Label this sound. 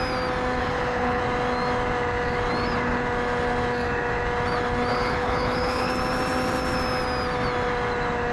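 model aircraft motor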